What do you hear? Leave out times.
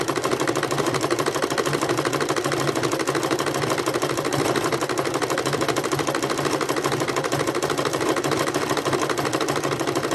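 Electric sewing machine running steadily, its needle stitching a three-step zigzag through a fabric-wrapped rope coil.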